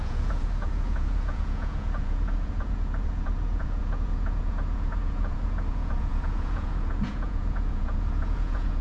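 Scania R580's V8 diesel engine idling steadily, heard from inside the cab, with a light regular ticking over it.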